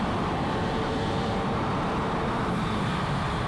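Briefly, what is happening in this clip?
2018 Kawasaki ZX-6R's inline-four engine running at high revs on a racetrack.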